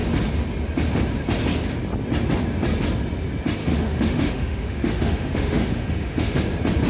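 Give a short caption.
Freight train wagons rolling past close by: a steady rumble with the wheels clattering over the rail joints.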